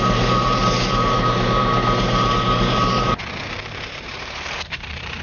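Benchtop drill press running with sandpaper held against a wooden drill handle spinning in its chuck: a steady motor hum under a hiss of sanding. It cuts off suddenly about three and a half seconds in, leaving a much quieter background.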